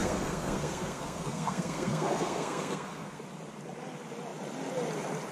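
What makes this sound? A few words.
sea waves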